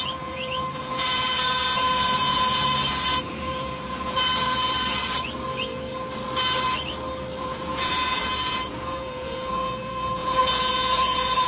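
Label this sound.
CNC router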